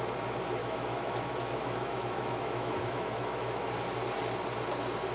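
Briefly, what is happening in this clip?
Steady machine hum, like a fan or air-conditioning unit running in a small room, with a few faint clicks from laptop keys being typed on.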